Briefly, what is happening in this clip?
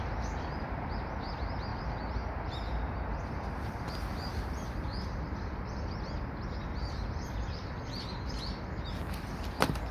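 Small birds chirping again and again over a steady low outdoor rumble.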